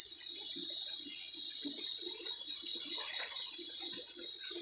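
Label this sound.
cicada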